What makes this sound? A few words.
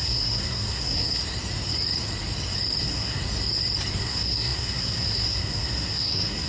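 insects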